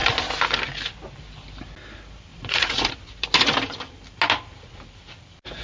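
Paper instruction sheet crinkling and rustling as it is handled, in short bouts, with a single sharp click about four and a half seconds in.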